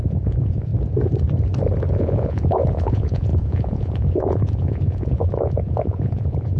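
Stomach gurgling: a steady low rumble with irregular louder gurgles every second or so, the strongest about two and a half, four and a half and five and a half seconds in.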